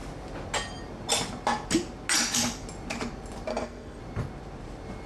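Metal cocktail shaker parts and bar tools clinking and knocking as they are handled and set down on the bar counter: a cluster of sharp clinks between a half and two and a half seconds in, then a few lighter taps.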